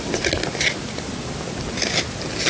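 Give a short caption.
Handling noise of a trading card and fingers close to the microphone: scattered light clicks and rustles at an irregular pace.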